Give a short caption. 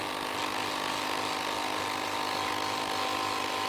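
12-volt impact drivers, one of them a Bosch, running continuously under load on fasteners, sounding together as a steady hammering whir.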